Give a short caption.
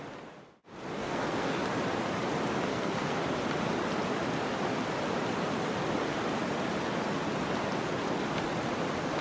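Steady rushing blizzard wind, an even noise without distinct gusts.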